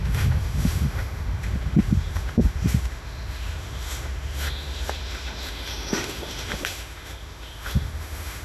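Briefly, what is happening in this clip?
Footsteps through long grass and camera handling: uneven low thuds and rustling.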